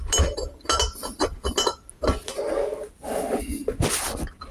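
Light metallic clicks and clinks in the first two seconds as a new main-shaft ball bearing, cold from the freezer, is worked by a gloved hand into the heated alloy gearbox shell of a Norton Commando, then softer rustling.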